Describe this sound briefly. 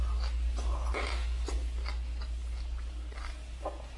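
Raw broccoli being chewed close to the microphone: irregular wet crunches from the mouth.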